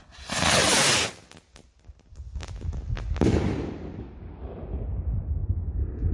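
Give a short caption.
Salute rocket with a silver-crackling tail: the fuse fizzes and crackles.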